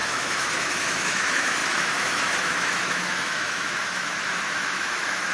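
Marx tinplate toy steam locomotive with an old Marx motor in a 666 shell, running steadily on three-rail O gauge track and pulling lithographed tin cars. Its motor whirs and its wheels run on the metal rails at an even level throughout.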